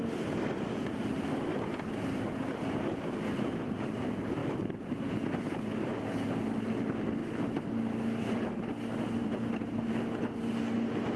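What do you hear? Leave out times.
Outboard motor of an inflatable boat running steadily at cruising speed across choppy water, with wind rushing over the microphone.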